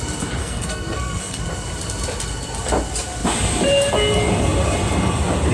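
Tokyu 3000 series electric train running, heard from inside the car: a steady rumble of wheels on rails with a few clicks. About three and a half seconds in there are short whining tones that change pitch in steps.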